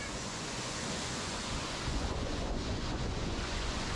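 Steady rushing noise of a waterfall and the churning pool water, with low wind buffeting on the microphone.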